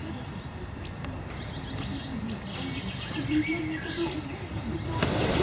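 A small songbird singing short phrases of quick, high repeated notes, twice, over faint outdoor background. Wind noise on the microphone rises near the end.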